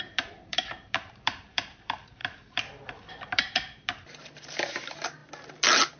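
Wooden chopsticks beating egg in a small ceramic bowl, clicking against the side about three times a second. From about four seconds in, plastic cling film crinkles as it is pulled from its box and stretched over the bowl, with one loud rasp near six seconds as it is torn off.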